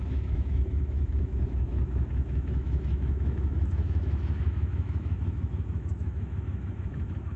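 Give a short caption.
Diesel locomotive running light engine, its low engine rumble slowly fading as it moves away.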